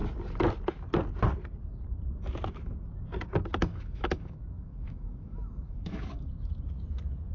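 Hand tools and car parts being handled: sharp, irregular clicks and knocks, with a quick run of them about halfway through and a short scraping burst near the end.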